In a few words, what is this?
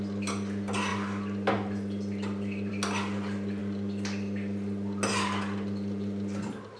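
ladle and pan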